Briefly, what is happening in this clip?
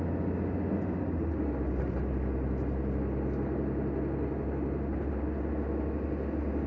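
Mercedes-Benz Citaro city bus heard from inside the cabin.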